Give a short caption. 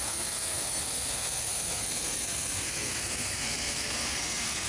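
Steady rush of water falling down an artificial rock waterfall into a pond.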